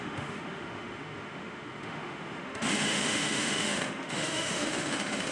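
Lockstitch sewing machine stitching a seam, running quietly at first and then louder and steadier from about three seconds in, with a brief pause a little after four seconds.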